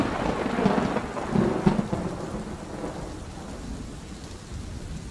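Thunder: a sharp crack at the start and a rolling rumble with a second crack about two seconds in, fading over the next couple of seconds into steady rain.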